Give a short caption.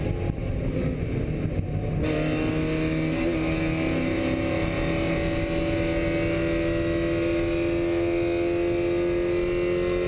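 Spec Miata's inline-four race engine at full pace, heard from inside the cockpit.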